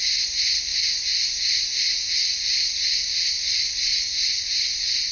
Ulupınar Mahallesi, Çıralı Yolu, Kemer/Antalya, Turkey - Cicadas daytime
Aylak Yaşam Camp, cicadas in daytime